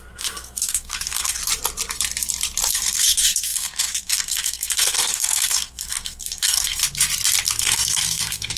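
A foil-lined Magic: The Gathering booster pack wrapper being torn open and crinkled by hand, a long run of sharp crackles and rustling that stops just before the end.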